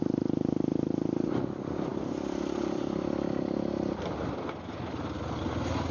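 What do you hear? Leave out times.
Diesel engine of a loaded Mitsubishi Canter palm-fruit truck running close by on a rough dirt road, steady and loud, with a few sudden shifts in pitch and level.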